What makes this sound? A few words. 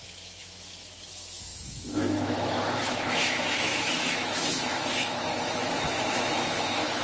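hand dryer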